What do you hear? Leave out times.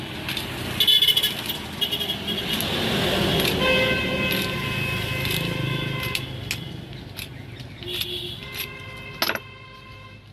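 Vehicle horns honking amid passing traffic.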